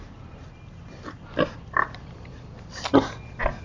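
A few short grunts and squeaks from sows and young piglets, spread through an otherwise quiet stretch, the loudest just past three seconds in.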